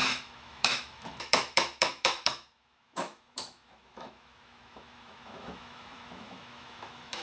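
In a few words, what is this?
hammer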